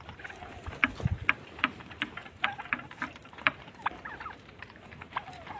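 Flock of domestic turkeys foraging: scattered short, sharp clicks with a few soft, wavering calls among them.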